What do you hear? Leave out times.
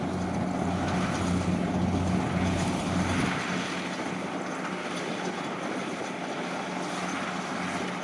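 Kubota DC-60 rice combine harvester running steadily as it harvests. Its diesel engine drones under load beneath a dense rush of cutting and threshing noise.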